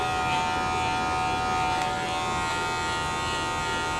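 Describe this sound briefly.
Electric dog-grooming clippers with a 40 blade running with a faint, steady buzz as they are worked back and forth with a light touch over a dog's flank.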